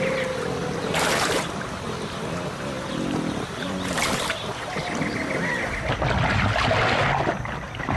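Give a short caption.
Water sloshing and splashing as Australian pelicans swim and dip their bills into the water to feed.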